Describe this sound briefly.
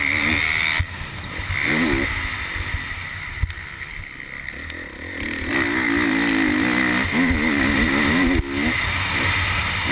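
Honda CRF450R's single-cylinder four-stroke engine revving up and falling back over and over as the rider opens and rolls off the throttle around the track.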